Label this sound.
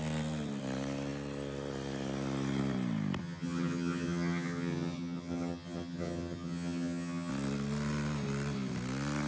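ATV engine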